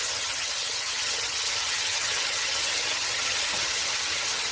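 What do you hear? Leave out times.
Diced potatoes, meat and sausage sizzling in a nonstick frying pan as they are stirred and turned with a spatula, with scattered scrapes and knocks of the spatula on the pan.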